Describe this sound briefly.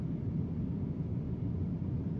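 Steady low rumble inside an Airbus A350-900's passenger cabin in flight: Rolls-Royce Trent XWB engine and airflow noise.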